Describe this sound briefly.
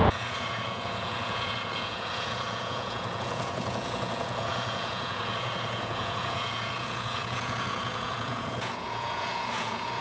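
Craftsman jigsaw with aluminum-cutting blades sawing through an aluminum plate.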